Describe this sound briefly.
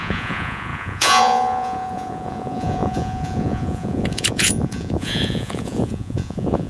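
Wind buffeting the microphone.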